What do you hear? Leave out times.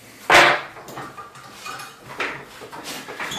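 Metal wire being drawn through a steel drawplate clamped in a bench vise and pulled with pliers: spells of metallic scraping and clinking at irregular intervals.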